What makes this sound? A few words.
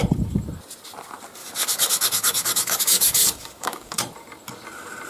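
hand sanding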